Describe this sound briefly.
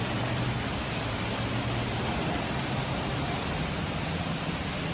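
Ryko SoftGloss XS 2 rollover car wash spraying water and foam over a car: a steady rushing hiss with a low hum of its motors underneath.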